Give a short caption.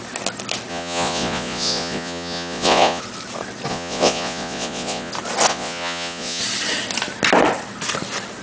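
Small dogs playing on a tile floor: scattered clicks, taps and knocks of claws on the tiles and of chewing at a foam toy.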